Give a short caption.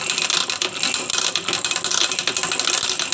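Bare Yamaha Jupiter MX four-stroke single engine, cylinder head off, being turned over again and again with the kick-starter: a fast, continuous mechanical clatter of clicking gears and the kick-start ratchet. The engine is cranked to test that the oil pump lifts oil up to the head.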